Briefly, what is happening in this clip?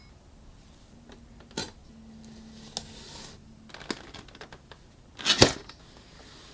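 Handling and opening of an action figure's cardboard and plastic packaging: irregular clicks, taps and short rustling, tearing noises.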